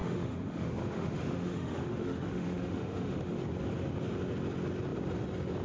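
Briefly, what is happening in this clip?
Motorcycle engine running steadily at cruising speed, with heavy wind noise buffeting the microphone.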